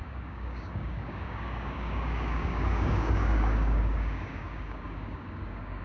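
A car passing by: road noise swells over a couple of seconds, peaks near the middle with a low rumble, then falls away.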